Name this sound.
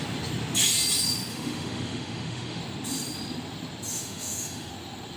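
freight train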